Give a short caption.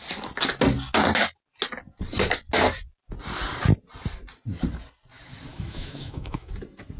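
Handling noise.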